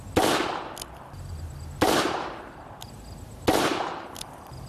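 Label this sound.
revolver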